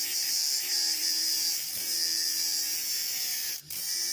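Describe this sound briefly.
Bench grinder running, with a metal bar pressed against its abrasive wheel.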